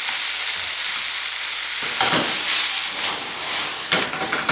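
Sliced chicken breast sizzling in hot oil in a frying pan. A nylon slotted spatula scrapes and knocks against the pan several times in the second half as the pieces are stirred.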